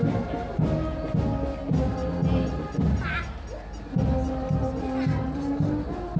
Court-St.-Étienne, Belgique - Fanfare
During the annual feast in Court-St-Etienne, the fanfare paces in the street.